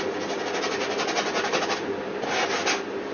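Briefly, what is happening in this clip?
Paintbrush scrubbing paint onto a stretched canvas in short back-and-forth strokes: a scratchy rasping that comes in runs with brief pauses between them.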